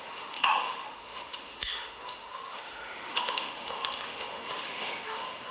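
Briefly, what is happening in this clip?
Eating and food-handling noises.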